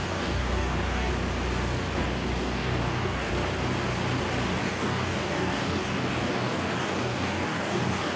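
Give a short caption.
Steady rush of water and wind with a low engine drone underneath: a boat's motor running under way while towing a wakeboarder.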